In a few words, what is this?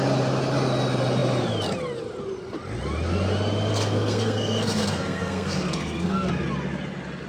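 engine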